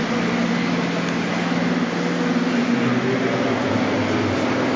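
Radio-controlled model tractors running as they work the soil: a steady engine-like drone with several pitches, the lowest stepping down about three seconds in.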